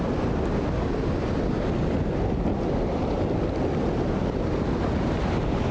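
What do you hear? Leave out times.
Strong wind buffeting the microphone: a loud, steady rumbling noise that does not let up.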